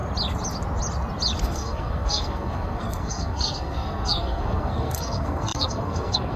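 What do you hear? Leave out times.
Small birds chirping.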